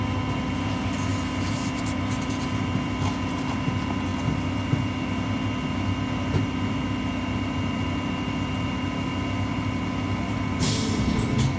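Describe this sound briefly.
Belkommunmash BKM 321 trolleybus standing still, its onboard equipment giving a steady hum with several fixed tones.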